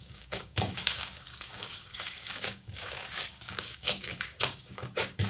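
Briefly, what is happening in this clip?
Clear slime being stretched, squeezed and kneaded by hand: dense runs of sticky clicks and pops.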